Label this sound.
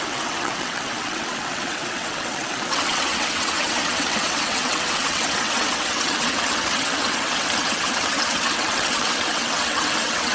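running water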